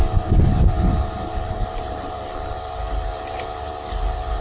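Dull low thumps in the first second, then a few sharp computer mouse clicks as a block of text is selected, over a steady hum.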